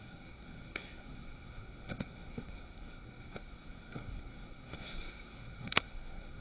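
Scattered computer mouse clicks and keyboard key taps, the loudest about five and a half seconds in, over a low steady hum.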